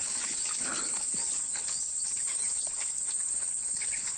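Insects buzzing steadily at a high pitch, with scattered small clicks and knocks over the top.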